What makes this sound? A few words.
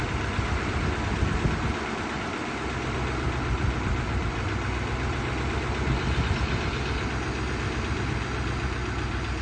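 truck engine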